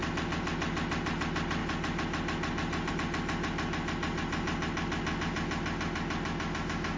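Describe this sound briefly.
VH-500 pneumatic railcar shaker running steadily against a hopper railcar, a loud rapid even pulsing as it vibrates the car to shake bulk powder out.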